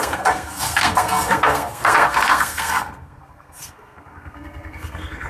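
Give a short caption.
Irregular scraping, rustling and clattering of objects being handled and moved about.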